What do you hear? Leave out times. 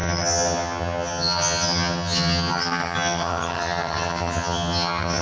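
Indoor volleyball rally: sharp smacks of the ball being served, passed and hit, short high squeaks of sneakers on the hardwood floor, and players and spectators calling out, all echoing in the gymnasium.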